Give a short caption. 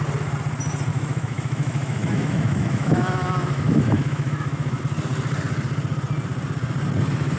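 Motorcycle engine running steadily under way, a constant low drone, with street traffic noise around it.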